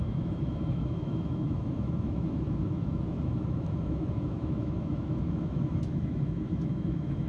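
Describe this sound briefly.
Steady cabin noise of a Boeing 777-300 in flight, heard from a window seat beside the engine. The jet engine and airflow make an even, unbroken drone, with a faint steady hum running through it.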